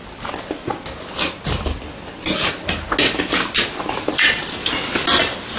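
People eating spicy ramen noodles: faint slurps and sharp breaths drawn in through the mouth, with light clicks of forks and spoons against plates. The hissy slurps and breaths come in several short bursts from about halfway through.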